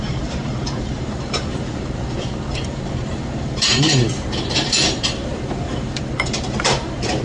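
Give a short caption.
Wooden chopsticks clicking against a small ceramic bowl while eating, in a few sharp clinks.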